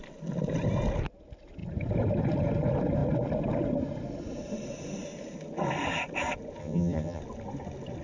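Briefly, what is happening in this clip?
Scuba diver breathing through a regulator underwater.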